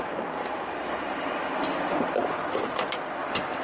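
A few sharp plastic clicks and rattles from the brake light bulb socket and its wiring plug being worked loose and pulled out of the tail light housing, over a steady background hiss.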